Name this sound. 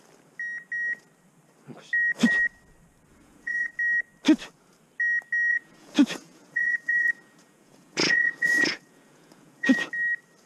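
beeper collar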